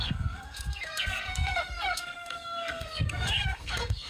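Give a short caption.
A rooster crowing.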